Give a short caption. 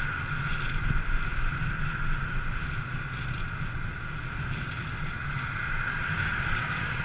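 Steady wind and road noise from riding along a road.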